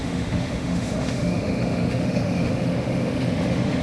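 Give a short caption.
Steady hum of a room air-conditioning unit running.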